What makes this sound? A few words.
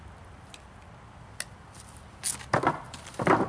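footsteps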